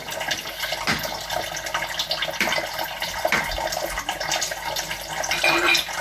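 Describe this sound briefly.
Thick white sauce pouring out of a jar onto a tray of potatoes and minced meat, a wet liquid sound over a steady hiss, with a few sharp clicks of a metal spoon against the baking tray.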